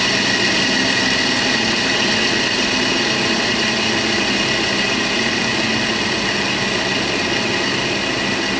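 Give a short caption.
Fidget spinner with a used ceramic ball bearing spinning freely, a steady whir that slowly fades as it loses speed.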